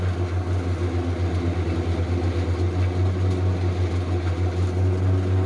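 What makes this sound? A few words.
tractor engine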